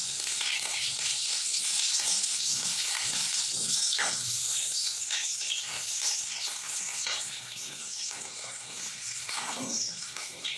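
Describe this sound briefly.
Sliced shallots and mustard seeds frying in hot oil in an iron kadai.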